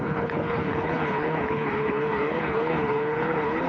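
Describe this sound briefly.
Snowmobile engine running under constantly changing throttle while riding through deep powder, its pitch wavering up and down.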